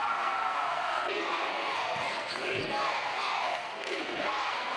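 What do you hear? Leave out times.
Basketball game on a hardwood gym floor: the ball bouncing in scattered knocks, with short squeaks from the players' sneakers over steady crowd chatter and shouting in the hall.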